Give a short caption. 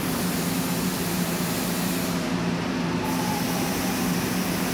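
Seoul Line 7 subway train with IGBT-inverter traction pulling away from the platform and accelerating past, under a steady low hum.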